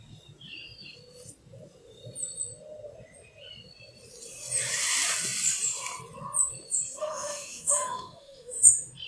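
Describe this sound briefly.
Garden birds chirping faintly: short high calls scattered throughout, with some lower calls underneath.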